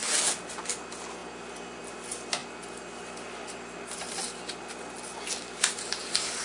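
Green painter's masking tape being handled and peeled off a freshly lacquered wooden radio cabinet: faint rustling and crackling with a few sharp ticks, and a longer rustle near the end.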